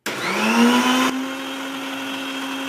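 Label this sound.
blender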